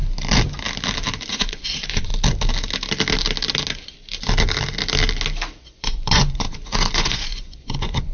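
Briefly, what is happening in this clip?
A knife blade sawing down through a stack of black and white hook-and-loop Velcro strips: a scratchy rasping in rapid, repeated back-and-forth strokes, broken by a few brief pauses.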